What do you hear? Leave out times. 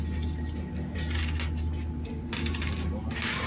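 Coins clinking and clicking as they are counted out and set down on a shop counter, a run of short, irregular clinks, over a low steady hum.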